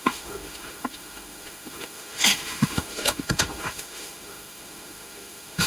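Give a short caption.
Scattered light clicks and taps of a screwdriver taking the screws out of a Jaguar XKR's plastic dashboard trim around the instrument cluster.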